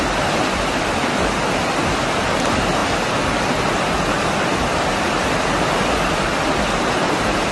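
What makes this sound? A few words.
siren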